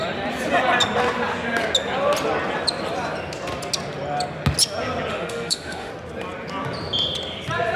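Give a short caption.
Indistinct voices of players calling out in a large, echoing gym, with sharp knocks of a volleyball being hit and bouncing on the hardwood floor.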